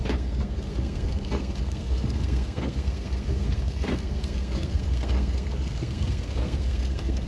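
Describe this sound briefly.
Rain striking a moving vehicle's windshield and roof, heard from inside the cab as scattered irregular clicks, over a steady low rumble from the engine and the tyres on the wet road.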